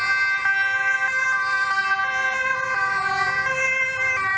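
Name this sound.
emergency siren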